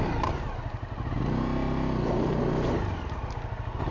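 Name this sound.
motorcycle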